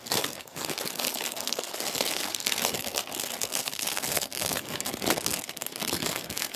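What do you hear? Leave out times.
Continuous crackling rustle of something rubbing against the microphone, made up of many small scratchy clicks.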